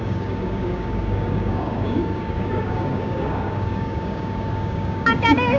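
Street background noise: a steady low traffic rumble with a thin, steady high tone running through it. A loud voice breaks in near the end.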